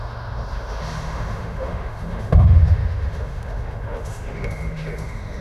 Hertzstraße, Linz, Austria - Keep fit class with tyre booms and heavyrock
Keep fit class for adults resounding between 2 concrete walls. The booming is a huge very heavy rubbertyre falling after it's been turned over.
Oberösterreich, Österreich, 8 September 2020, 19:00